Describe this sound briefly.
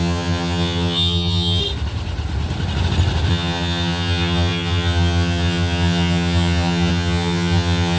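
Road traffic with short car horn toots a few times.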